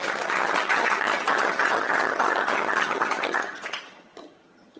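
A small lecture audience applauding at the end of a talk, with many hands clapping together. The applause dies away about four seconds in.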